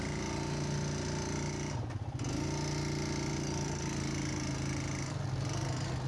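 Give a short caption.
Four-wheeler (ATV) engine running steadily while riding a trail.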